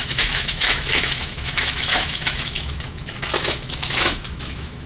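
Foil wrapper of a 2019-20 Panini Mosaic basketball card pack crinkling as it is torn and peeled open by hand: a run of sharp crackles that stops about a second before the end.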